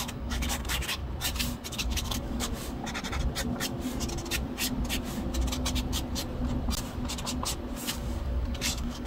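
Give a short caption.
Felt-tip pen strokes scratching on journal paper: quick, irregular strokes, close together, over a steady low hum.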